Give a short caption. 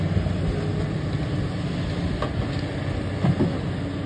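Kobelco SK380 HD hydraulic excavator at work loading a dump truck: a steady diesel engine hum, with several sharp clanks and thuds of the bucket and rock scattered through.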